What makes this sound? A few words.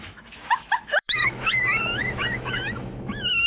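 puppy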